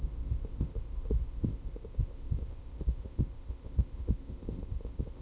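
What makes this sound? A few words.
heartbeat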